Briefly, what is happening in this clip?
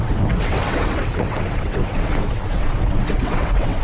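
Water rushing and splashing against the hull of a small Melonseed sailing skiff driving through choppy water, with wind buffeting the microphone.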